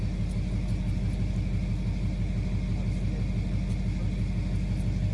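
Pickup truck engine running at low revs with a steady low rumble and a fast even pulse, while it slowly pulls a heavy trailer.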